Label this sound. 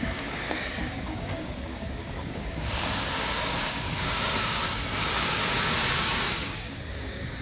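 steam locomotive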